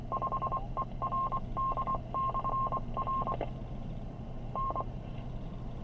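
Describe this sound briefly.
Tone beeps from a ham radio receiver.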